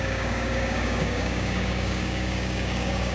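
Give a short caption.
Bomag BW 212 D road roller's diesel engine running steadily at a low, even speed, a continuous hum whose pitch shifts slightly now and then.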